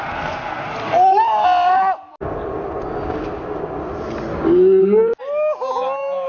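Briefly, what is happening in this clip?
Young men shouting and whooping over the busy, echoing noise of an indoor skatepark.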